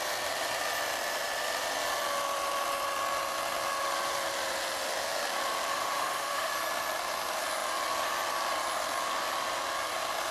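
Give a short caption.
Craftsman CMECS600 12-amp corded electric chainsaw cutting through a thick log, its motor running at full speed in one long continuous cut.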